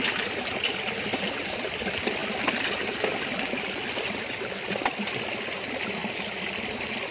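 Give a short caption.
Small stream of water running and trickling steadily over rocks, with a few brief sharp clicks.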